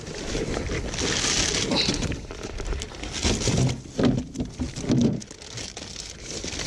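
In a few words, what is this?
wind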